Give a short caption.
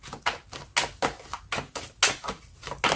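A tarot deck being shuffled by hand.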